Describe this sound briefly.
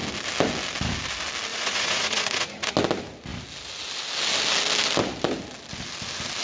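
Aerial fireworks display.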